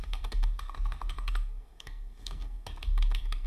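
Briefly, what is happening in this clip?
Typing on a computer keyboard: two runs of quick keystrokes.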